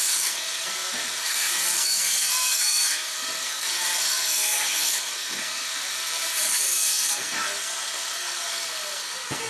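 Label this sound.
angle grinder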